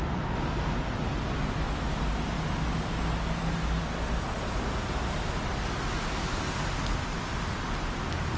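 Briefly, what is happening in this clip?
Steady city road-traffic noise from the street below, with a low rumble of wind on the microphone.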